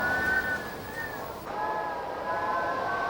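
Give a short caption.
Wind howling, a wavering high whistle that rises and falls slowly.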